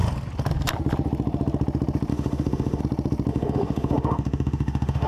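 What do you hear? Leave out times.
Supermoto motorcycle engine revving up and down.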